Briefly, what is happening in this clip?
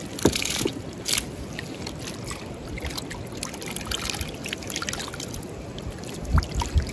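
Shallow creek water running steadily, with scattered splashes and sloshing as a landing net full of small fish is dipped and moved in the water.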